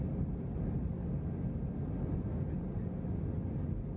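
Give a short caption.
Airbus A321 engines and airframe heard from inside the cabin while taxiing.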